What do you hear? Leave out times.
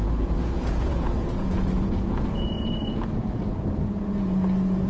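Scania N230UD double-decker bus's diesel engine and drivetrain heard from inside the saloon while the bus is under way.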